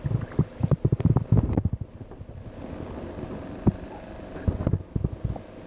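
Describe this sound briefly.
Irregular low knocks and bumps of handling on a fishing boat as a small fish is landed and unhooked, over a faint steady hum.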